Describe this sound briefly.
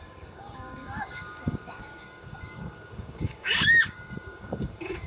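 Plastic toys knocking and clattering as they are handled.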